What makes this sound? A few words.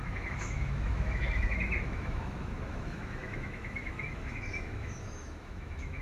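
songbird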